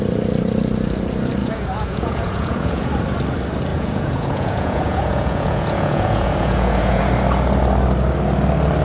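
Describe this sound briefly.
Street traffic running past, with a steady engine rumble and a horn toot among the vehicles. Under it is the sizzle of beaten egg frying in a wok of hot oil.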